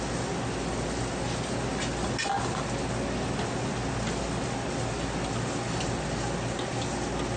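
A metal spoon scraping and clinking in a stainless steel bowl as oil and garlic are spooned out, with one sharper clink a little before two and a half seconds in and a few faint ticks later. A steady machine hum of kitchen equipment runs underneath.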